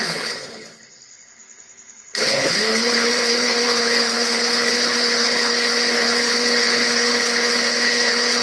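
Countertop electric blender grinding falsa berries in water. It is switched off and winds down, goes near quiet for about a second and a half, then is switched on again about two and a half seconds in and spins up to steady running.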